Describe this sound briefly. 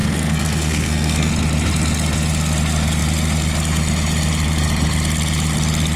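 A Boeing Stearman biplane's radial engine running steadily at low power as the aircraft taxis, its propeller turning.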